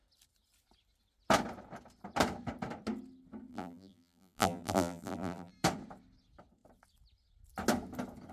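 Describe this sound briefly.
Rocks thrown by hand, one after another, landing in a tractor's trailer.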